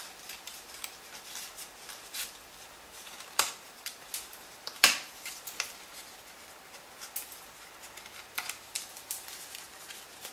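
Stiff cardstock box being handled and flexed while die-cut scraps are poked out of it: scattered light clicks and paper rustles, with two louder clicks about three and five seconds in.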